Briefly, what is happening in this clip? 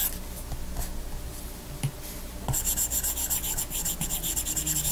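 Apple Pencil's bare tip scratching and tapping on an iPad Pro screen covered with a paper-texture film, as brush strokes are laid down.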